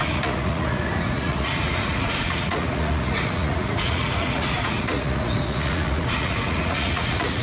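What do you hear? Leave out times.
STEEN ST 828 poultry machine running steadily on chicken drumsticks.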